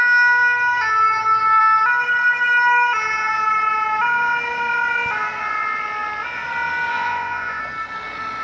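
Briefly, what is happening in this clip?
Traffic and engine noise grows slowly louder.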